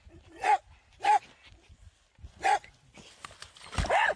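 A dog barking: four short barks spaced a second or so apart, the last one a little longer and joined by a low thump.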